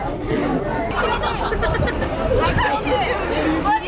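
Several people chattering and talking over one another, indistinct, with no single clear voice.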